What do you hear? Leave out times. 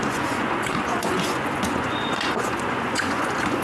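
Wet eating sounds of rice and fish curry being mixed by hand on a steel plate and chewed: scattered squelches, smacks and small clicks over a steady background hiss.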